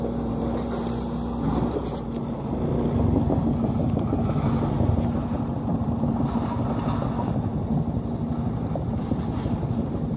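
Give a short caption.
Sumitomo SH130LF crawler excavator's diesel engine running with a steady hum while the machine works.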